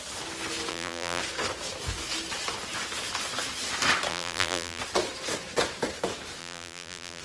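Sheets of construction paper and paper folders rustling and flapping as they are leafed through quickly, with many short crinkles and flicks.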